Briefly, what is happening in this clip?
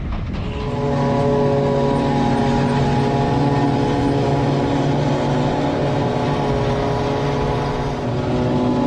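Tractors and forage-harvesting machinery running steadily.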